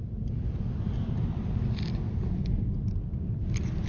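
Steady low outdoor rumble with a few short sharp clicks and rustles, the last and loudest near the end, as a freshly caught fish is handled right against the camera.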